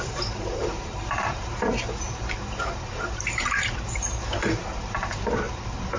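Wooden spoon stirring a thick milk-and-flour sauce with shrimp in a frying pan: faint wet sloshing with light clicks of the spoon against the pan. Milk is poured in and drips from the bowl about halfway through.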